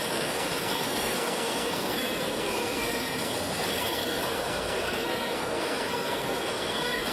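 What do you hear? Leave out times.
Freight cars rolling past close by: a steady, loud rumble of steel wheels on rail, with thin high squealing tones from the wheels coming and going.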